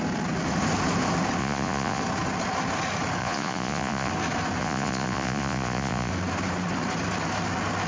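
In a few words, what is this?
diesel engine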